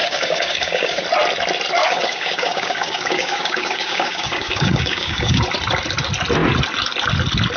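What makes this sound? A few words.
water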